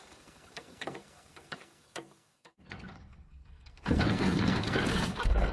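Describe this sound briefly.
Small wooden-and-wire bird crate being handled.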